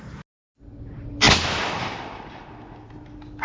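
A single shot from a 12-gauge Stevens single-shot, bolt-type shotgun about a second in: a sharp blast whose ringing tail fades over about a second. A short, much quieter click follows near the end.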